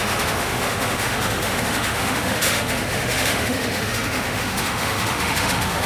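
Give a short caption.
Tractor's diesel engine running a mounted Vikas 325 mini combine harvester.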